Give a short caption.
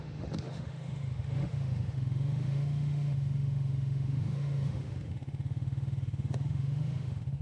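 Small motorcycle engine running as the bike is ridden over rough ground, with occasional rattles.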